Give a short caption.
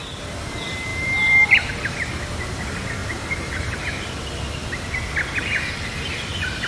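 Wild birds singing in the forest.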